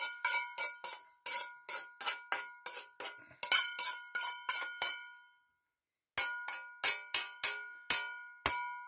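A metal utensil knocking and scraping stir-fried food out of a metal wok. The wok rings with a bell-like tone at each knock, about three knocks a second. There is a brief pause just before the middle, then the knocking resumes.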